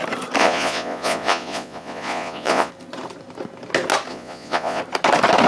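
A thin plastic blister tray of toy vehicles and its cardboard box being handled: scattered clicks and crinkles, then a longer crinkling rustle near the end.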